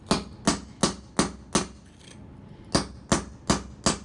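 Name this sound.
hammer and chisel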